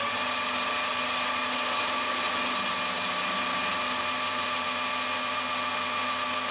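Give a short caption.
Metal lathe spinning up.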